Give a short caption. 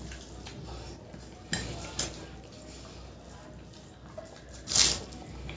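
Two people eating rice and egg curry with their hands from steel plates. Wet mixing and chewing sounds come with scattered sharp wet clicks and smacks.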